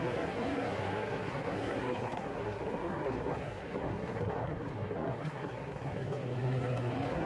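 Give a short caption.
Off-road vehicle's engine running as it drives a dirt trail, its pitch rising and falling in slow waves with the throttle, over a constant noise of the ride on rough ground.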